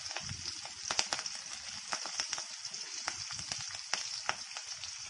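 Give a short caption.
Tempering frying in hot oil in an aluminium kadai: sliced onion, dried red chillies and freshly added curry leaves sizzling with a steady hiss and frequent small pops and crackles.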